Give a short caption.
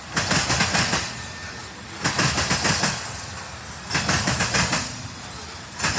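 Loaded freight train of covered hopper cars rolling past.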